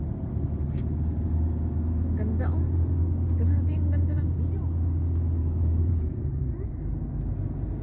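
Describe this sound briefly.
Car engine and road noise heard inside the cabin while driving.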